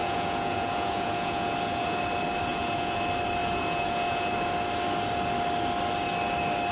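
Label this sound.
jet engine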